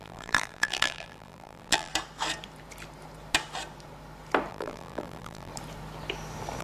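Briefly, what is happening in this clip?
A fish braise in a pot, basted with chili sauce stirred into its own broth.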